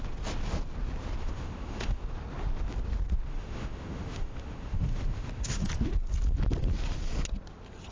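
Wind buffeting a handheld camera's microphone: a loud, uneven low rumble, broken by scattered sharp knocks and bumps from handling.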